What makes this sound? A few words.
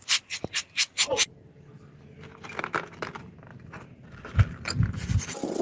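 spray bottle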